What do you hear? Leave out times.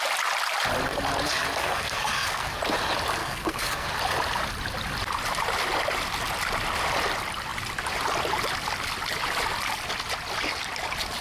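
Shallow creek running and trickling, a steady rush of water.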